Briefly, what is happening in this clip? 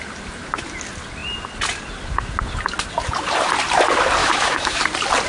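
Footsteps wading and splashing through a shallow, sandy stream.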